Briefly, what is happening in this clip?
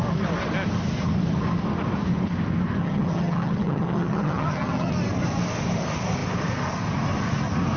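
Simulated earthquake effects in a theme-park ride set.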